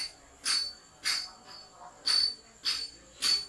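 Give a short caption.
Fingers rubbing and tugging tufts of hair against the scalp during a head massage.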